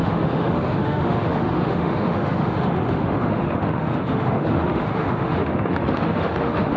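Steady wind noise buffeting the microphone of a camera carried in a moving vehicle, with the vehicle's running noise underneath.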